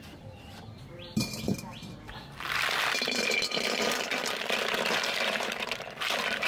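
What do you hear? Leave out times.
Freshwater mussel shells clattering and clinking against each other and the metal pot as they are handled and stirred by hand.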